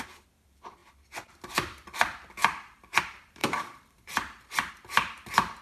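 Kitchen knife chopping cucumber on a plastic cutting board: about a dozen sharp chops in a steady rhythm of two to three a second, after a short pause near the start.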